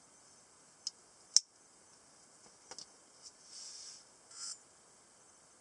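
Semiautomatic karambit folding knife being worked by hand: a light click about a second in, then one sharp, loud metallic snap of the blade mechanism, followed by a few smaller clicks and brief handling rustles.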